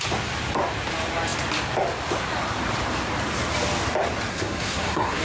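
A large knife chopping through pomfret and striking a wooden chopping block: several sharp, irregularly spaced chops over a steady low background hum.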